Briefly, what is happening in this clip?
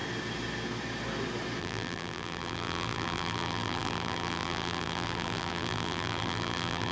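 Steady roar of gas crossfire burners as neon glass tubing is heated and welded in the flames.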